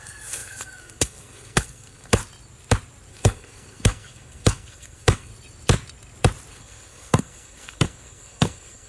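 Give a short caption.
Wooden stakes being hammered into the ground with a hand-held striker.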